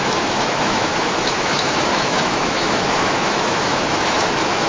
Ln., Sec., Zhongyang N. Rd., Beitou Dist - Rainy Day
Beitou District, Taipei City, Taiwan, 2 December 2012